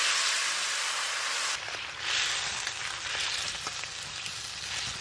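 Boiled potatoes and drumsticks, with their cooking broth, poured into hot tempering oil in a karahi, setting off a loud, steady sizzling hiss. The sizzle drops a little about one and a half seconds in and carries on as the curry is stirred.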